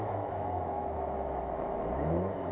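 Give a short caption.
UAZ-469 off-roader's engine revved up and down over and over while the vehicle is bogged in deep mud.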